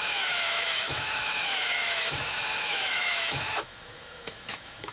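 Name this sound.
PEX expander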